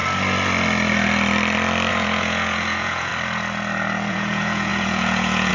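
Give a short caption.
Quad (ATV) engine revving up and down as it slides around in the snow.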